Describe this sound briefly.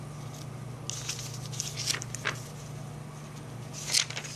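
Paper pages of a prayer book being turned by hand.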